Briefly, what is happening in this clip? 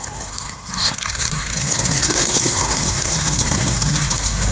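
Muscovy ducks dabbling in a shallow puddle.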